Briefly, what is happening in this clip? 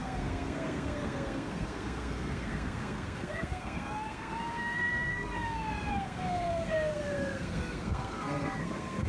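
A siren wailing slowly.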